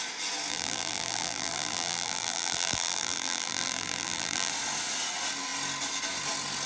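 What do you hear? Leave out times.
Disc cut-off saw cutting into concrete, running steadily under load with a high-pitched whine and grinding.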